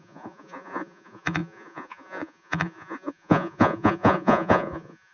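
Sharp clicks and knocks heard underwater, irregular at first, then a rapid run of about seven loud clicks, about five a second, just past the middle.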